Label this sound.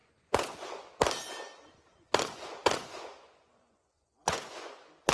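pistol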